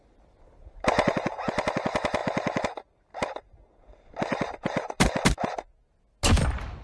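Airsoft rifle firing on full auto: a long burst of about twelve shots a second starting about a second in, then several shorter bursts. A single loud thump comes near the end.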